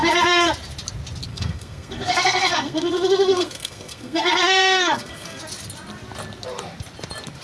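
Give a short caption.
Alexandrine parakeet calling.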